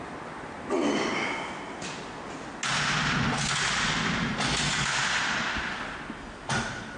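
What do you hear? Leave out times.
A pair of iron dumbbells set down onto a metal dumbbell rack.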